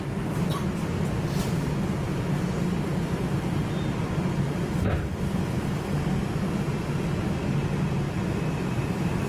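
Steady rumble of an R142 subway train heard from inside the car, with a few sharp knocks: two near the start and the loudest about halfway through.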